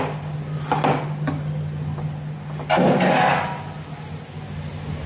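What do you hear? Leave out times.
Steel spatula scraping and pressing a besan dhirde against a flat iron tawa.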